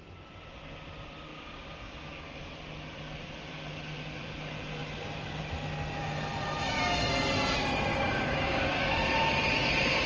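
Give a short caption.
A train coming through the station, growing steadily louder, with a low steady drone.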